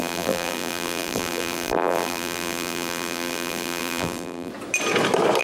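Lemonade in a plastic pitcher sloshing under a running tap as it is stirred with a wooden spoon, with one sharp knock about one and a half seconds in. From about four and a half seconds in, ice cubes clink and ring against a glass.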